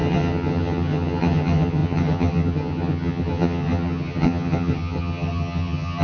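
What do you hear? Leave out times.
Shin-Keisei Line electric commuter trains running through the station.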